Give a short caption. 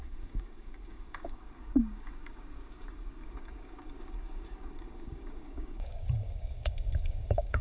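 Muffled underwater sound picked up by a submerged camera.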